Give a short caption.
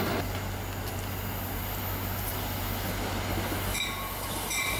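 NJ Transit diesel-hauled commuter train of Comet coaches rolling past close by: a steady rumble and clatter of steel wheels on the rails.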